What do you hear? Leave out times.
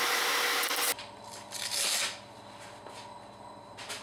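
DeWalt random orbital sander running against an end-grain cutting board.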